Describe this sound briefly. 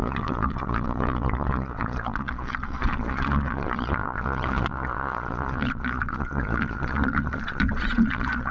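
Water rushing and splashing along the hull and over the deck of a radio-controlled Laser model yacht heeled hard in strong wind and chop, with wind buffeting the onboard microphone. A steady high whine runs underneath.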